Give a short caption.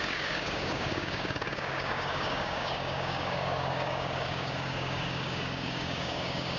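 AH-64E Apache attack helicopters' twin turboshaft engines and four-blade rotors running close by as they hover and fly low.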